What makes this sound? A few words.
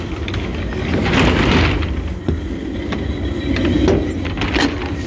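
truck door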